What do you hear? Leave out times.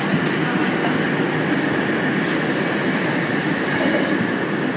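Korail 351000-series electric subway train running at speed through a tunnel, heard inside the car: a steady, loud rumble of wheels on rail, with a few sharp clicks.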